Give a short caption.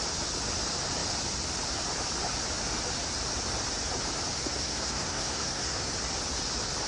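Summer cicada chorus: a steady, high-pitched sizzling hiss that holds unchanged throughout.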